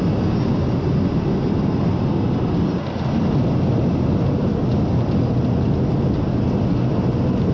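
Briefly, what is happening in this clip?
Onion grading line running: conveyor belts and their electric gear motors keep up a steady mechanical rumble as onions tumble along the belts and pour off the store elevator onto the heap. The sound shifts abruptly a few times.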